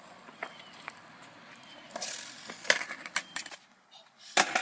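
Skateboard on concrete: wheels rolling, with several sharp clacks of the board striking the ground, the loudest about three seconds in. A short, loud noise of some other kind comes near the end.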